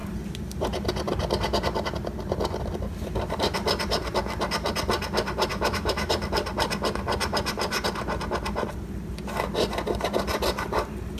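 A coin scratching the coating off a paper scratch-off lottery ticket in rapid back-and-forth strokes, stopping briefly about eight and a half seconds in before a last short run of scratching.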